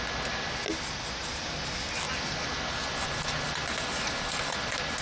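Light handling clicks and taps from thread seal tape being wrapped onto a threaded metal pipe fitting by hand: one sharper click about half a second in, then a run of small clicks near the end.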